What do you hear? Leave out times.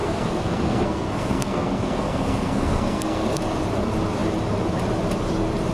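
Double-decker bus engine running with a steady droning hum over traffic noise.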